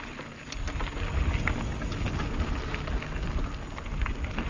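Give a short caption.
Mountain bike riding a dirt singletrack, heard from a camera mounted on the rider: wind rumbling on the microphone over a steady crackle of knobby tyres on dirt and leaves, with frequent clicks and rattles from the bike.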